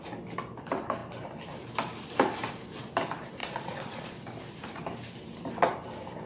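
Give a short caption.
Metal spoon stirring in a small glass measuring cup, clinking and scraping against the glass in irregular strokes, some of them sharper and louder.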